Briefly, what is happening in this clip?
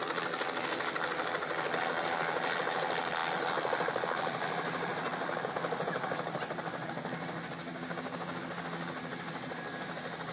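Light helicopter's turbine engine and rotor blades running as it descends and lands.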